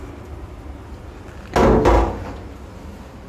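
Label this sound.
steel bowl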